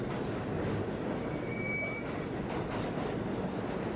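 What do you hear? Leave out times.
New York City subway train running through the station, a loud steady rumble and clatter of wheels on rail.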